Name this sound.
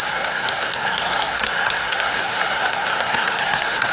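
applause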